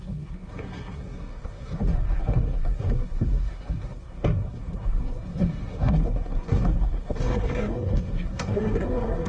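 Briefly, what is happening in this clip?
Wind buffeting the microphone and water moving along the hull of a small sailboat, with scattered knocks and clicks from rigging and crew moving on deck as the boat tacks.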